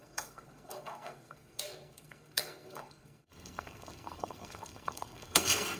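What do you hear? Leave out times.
Metal spatula stirring a wok of curry: a few short scrapes and knocks against the pan.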